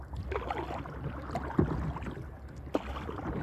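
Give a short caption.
Water splashing and lapping around an inflatable stand-up paddleboard as it is paddled across a lake, in uneven strokes, with wind rumbling on the microphone.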